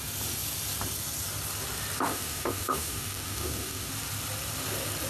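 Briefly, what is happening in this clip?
Masala gravy sizzling steadily in a nonstick kadai.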